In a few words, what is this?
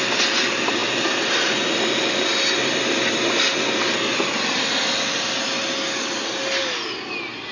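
vacuum cleaner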